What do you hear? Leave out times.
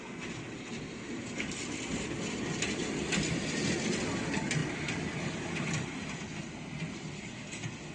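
Children's amusement-park ride train running on its small track: a steady rumble of wheels on rail with irregular clicks as the wheels pass the rail joints.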